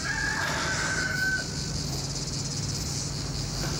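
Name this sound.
rooster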